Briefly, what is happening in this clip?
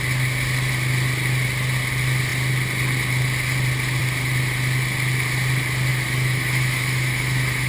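A wakesurf towboat's engine runs at a steady cruising speed as a constant low drone, with the wake's churning, rushing water mixed in.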